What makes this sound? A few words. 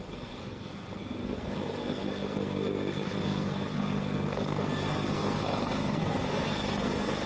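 helicopter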